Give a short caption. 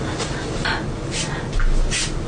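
Several brief, sharp pops over a faint steady room hum.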